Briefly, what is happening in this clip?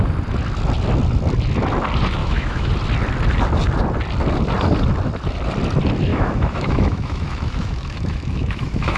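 E-mountain bike riding fast down a dirt trail: tyres rumbling over the ground, chain and frame rattling with many small knocks, and wind rushing on the microphone.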